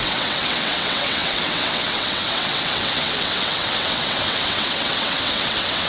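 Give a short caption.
Steady rush of a river in flood, fast brown water churning around the stone piers of an arched bridge.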